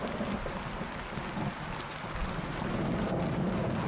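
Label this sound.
thunder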